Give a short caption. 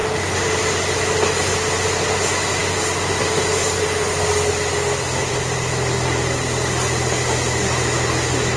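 Interior sound of a diesel railcar working uphill on a steep mountain line: a steady engine drone with constant low tones under running noise.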